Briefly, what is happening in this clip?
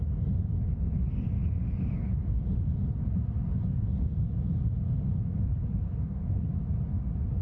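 Steady low outdoor noise.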